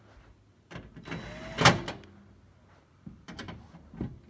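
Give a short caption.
Hand tools and car parts being handled during an oil change: irregular clicks, clinks and knocks.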